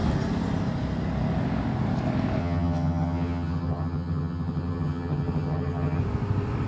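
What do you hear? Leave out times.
Motor vehicle engine running steadily while travelling along a road, with road noise.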